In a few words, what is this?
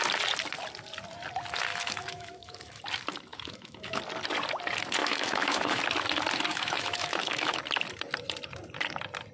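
water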